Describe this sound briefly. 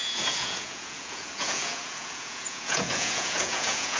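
Labrie automated side-loader garbage truck at work: diesel engine running while the hydraulic arm sets one cart down and lifts the next, with repeated knocks and clatters from the carts and arm and hisses of the air brakes.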